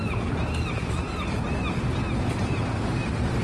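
Wet-street ambience: a steady hiss and rumble of traffic on rain-soaked pavement, with wind on the microphone. Over it a high chirping tone repeats about twice a second and stops near the end.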